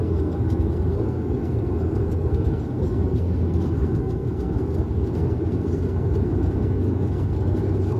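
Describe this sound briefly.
Steady airliner cabin noise on the descent: a deep drone of engines and airflow.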